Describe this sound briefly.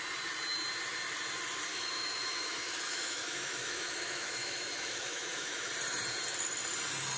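Electric hand mixer running steadily, its twin beaters whipping egg whites to stiff peaks in a glass jug.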